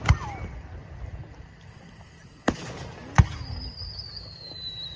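Fireworks display: aerial shells bursting with sharp bangs, one about a third of a second in and two close together around three seconds in, followed by a long high whistle that slowly falls in pitch.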